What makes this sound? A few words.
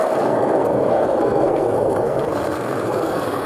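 skateboard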